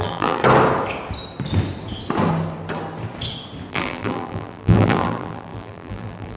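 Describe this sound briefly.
A squash rally.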